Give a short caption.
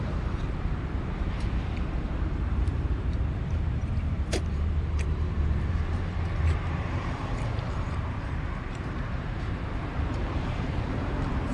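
Road traffic passing close by.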